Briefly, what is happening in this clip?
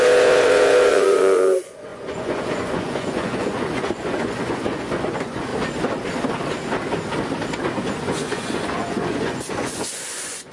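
Steam whistle of Tweetsie Railroad's narrow-gauge steam locomotive No. 12, heard from inside the cab over the steady running and rail clatter.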